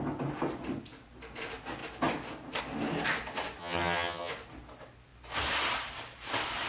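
Handling noises from a large scale model helicopter body: light knocks and taps as the tail boom is worked onto the fuselage, then a stretch of rustling plastic packing wrap a little past halfway.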